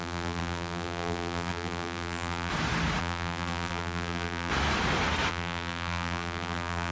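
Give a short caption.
Steady low rumble of distant road traffic, with a few faint ticks.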